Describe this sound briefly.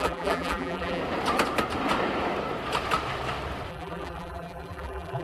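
OO-gauge model train running on its track: wheels clicking over the rail joints in quick clusters with a light running hiss and whine as the coaches pass close.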